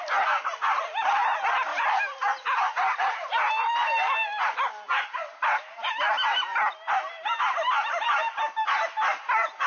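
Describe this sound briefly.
Pack of boar-hunting dogs barking and yelping over one another, almost without a break.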